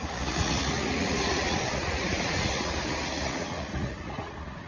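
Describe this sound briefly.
Northern Class 195 diesel multiple unit passing close by at speed.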